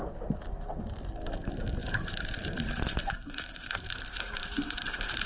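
Sound picked up by a camera held underwater: a muffled wash of water with a steady crackle of fine clicks and a faint hum, broken by one sharp knock about three seconds in.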